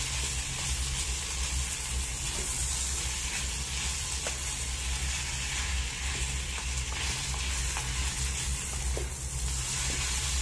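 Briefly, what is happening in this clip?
Nasi goreng (fried rice) sizzling in a small electric pan while a plastic spatula stirs and scrapes through it, with scattered light clicks.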